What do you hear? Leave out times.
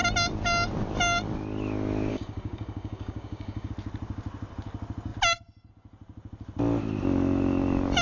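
Handlebar-mounted aerosol air horn blasted in a quick series of about a dozen short honks.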